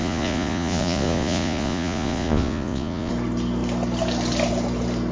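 Water running from a tap into a sink, with a couple of light knocks.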